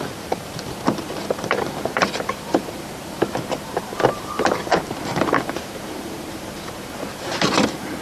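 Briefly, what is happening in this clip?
Plastic and metal parts of a Gerni pressure-washer trigger gun being handled and fitted back together by hand and with pliers: scattered clicks, taps and knocks.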